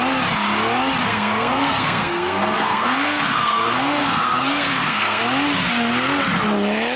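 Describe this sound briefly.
Toyota A90 Supra's turbocharged B58 inline-six, fitted with an MST intake, held at high revs in a burnout, its pitch rising and falling over and over while the rear tyres squeal.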